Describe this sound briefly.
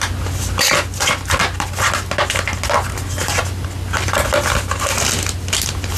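Hands handling packaging and camera parts.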